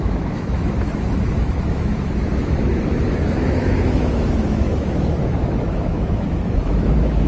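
City street ambience: a steady low rumble of road traffic, swelling slightly about six and a half seconds in.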